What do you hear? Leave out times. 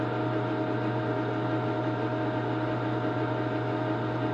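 Metal lathe running steadily on slow power feed, a steady hum with a few held tones, as the tool takes a light facing cut across the muzzle of a Winchester 1886 rifle barrel to square its crooked crown.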